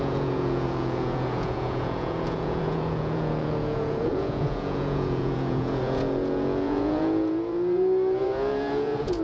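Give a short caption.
Porsche 991 GT3 RS's naturally aspirated 4.0-litre flat-six accelerating: the engine note climbs in long rising sweeps and drops suddenly at a few points, the quick upshifts, before climbing again.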